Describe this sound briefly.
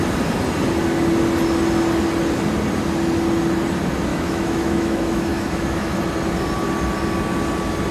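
Automatic horizontal hydraulic baler running.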